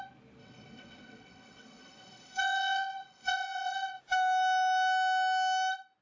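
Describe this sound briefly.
Homemade balloon trumpet: a balloon membrane stretched over a plastic bottle, made to vibrate by blowing hard through a cylindrical mouthpiece, sounding loud trumpet-like honks all at the same steady pitch.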